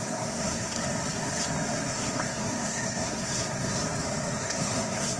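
Fried rice being stir-fried in a large steel wok over a gas burner: a steady rushing noise, with a few light scrapes of the spatula against the wok.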